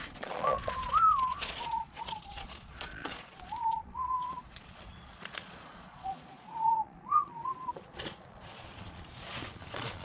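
A man whistling a tune to himself in three short wavering phrases, over rustling of plastic bags and shop towel and light clinks of small parts being handled.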